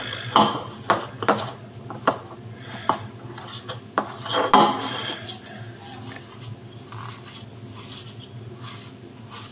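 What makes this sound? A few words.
stirring bowl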